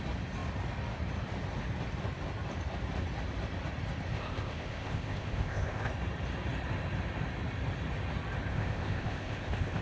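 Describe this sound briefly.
Freight train cars rolling past: a steady low rumble of steel wheels on rail with a clickety-clack over the rail joints.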